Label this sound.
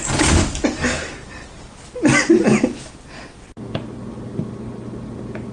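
kitten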